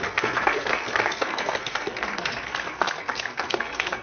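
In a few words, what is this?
audience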